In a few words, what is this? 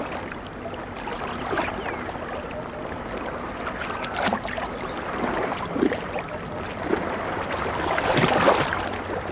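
caiman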